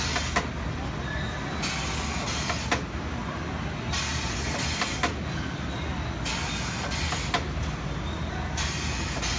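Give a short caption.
Steen ST 828 poultry drumstick machine running with a steady low hum.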